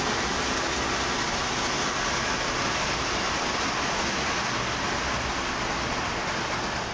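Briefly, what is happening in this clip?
Lionel 671 steam turbine O-gauge locomotive pulling a string of freight cars around the track: a steady rolling rumble and clatter of motor and wheels on the tinplate rails.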